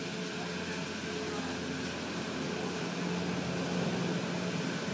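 Return-terminal machinery of a Doppelmayr UNI-G detachable lift running: the rows of rubber-tyred conveyor wheels turning, a steady mechanical hum with a constant drone, growing slightly louder near the end.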